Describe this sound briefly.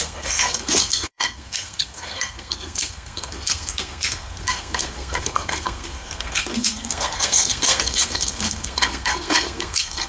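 Wooden chopsticks repeatedly clicking and scraping against a plate as food is picked up, many short sharp clicks throughout.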